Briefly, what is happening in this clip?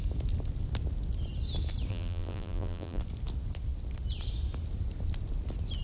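Wood campfire crackling, with many small ticks and three louder pops.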